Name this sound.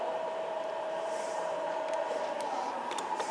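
sliding chalkboard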